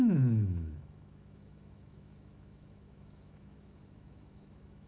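A man's voice makes one drawn-out sound that falls steeply in pitch over about a second, the sleepy sound of someone settling down to sleep. After it, crickets keep up a faint, steady high chirring.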